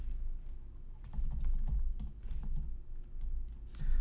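Computer keyboard being typed on: a run of irregular keystroke clicks as a terminal command is entered, over a low steady hum.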